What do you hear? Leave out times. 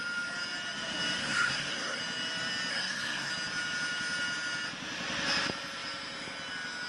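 Electric angle grinder with an abrasive disc grinding down the joint of a steel saw blade, a steady high whine of the disc on metal that dips briefly a few times as the pressure changes.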